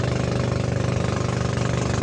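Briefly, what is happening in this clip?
Outrigger boat's engine running steadily at cruising speed, with water rushing and splashing along the hull.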